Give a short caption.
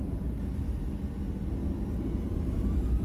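Boeing 737-800's CFM56-7B turbofan engines heard from inside the cabin, spooling up to takeoff thrust.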